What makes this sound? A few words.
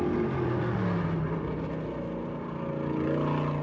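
race car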